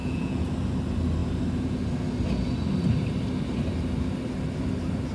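Vehicle engine and traffic rumble, with a steady low hum.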